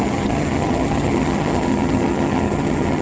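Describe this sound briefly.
Aprilia RS125's single-cylinder two-stroke engine running at a steady cruise under a rush of wind noise.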